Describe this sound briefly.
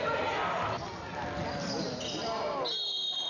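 Basketball dribbling and bouncing on a hardwood gym floor amid crowd voices.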